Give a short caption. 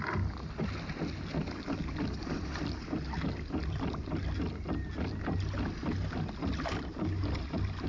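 Sea water splashing and rushing along a kayak's hull as the kayak moves, with a low rumble on the microphone.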